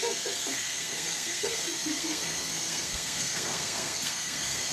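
Shower running: a steady hiss of water spray.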